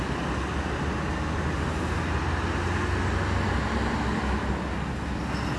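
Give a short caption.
Heavy diesel fire engines driving past one after another.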